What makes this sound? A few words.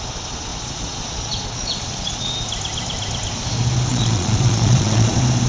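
engine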